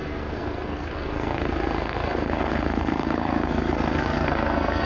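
Eurocopter EC155 B1 helicopter hovering low as it comes in to land: the rapid steady beat of its main rotor with a high turbine whine. It grows louder about one and a half seconds in as it descends close by, and a thin high whine comes in partway through.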